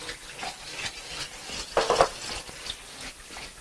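A drinking glass being handled: a few light knocks, with one louder, briefly ringing clink about two seconds in as it is taken from the cabinet shelf.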